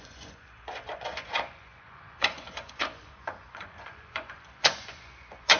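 Irregular sharp metal clicks and clanks, a quick cluster about half a second in and the loudest hit near the end. They come from the adjustable legs and locking pins of a toy hauler's ramp entry steps being handled and re-pinned.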